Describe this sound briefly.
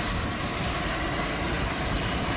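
Peppercorn A1 Pacific steam locomotive 60163 Tornado, a three-cylinder engine, passing close by with its train, making a loud, steady rush of noise.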